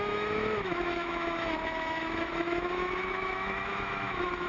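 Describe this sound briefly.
Kawasaki ZX-10R inline-four superbike engine at racing speed, heard from an onboard camera. Its pitch climbs and drops repeatedly through the gears and corners.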